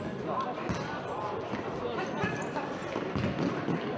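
Futsal ball being kicked and bouncing on a sports hall floor: several dull thuds, over people talking and calling out in the hall.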